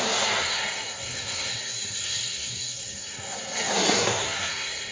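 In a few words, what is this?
sea waves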